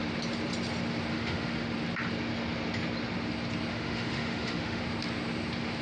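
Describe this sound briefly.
Steady low background hum with a few light clicks and taps as whole spices are dropped into a plastic bowl.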